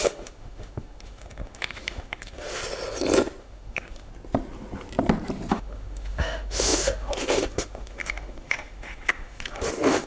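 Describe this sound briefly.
Close-miked eating of roasted beef bone marrow: a metal spoon scraping marrow out of a split bone, with chewing and several louder wet sucking sounds from the mouth.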